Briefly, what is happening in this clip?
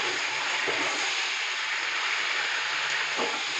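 Raw chicken pieces sizzling steadily in hot ghee with browned onions in an aluminium pot, being stirred with a spoon.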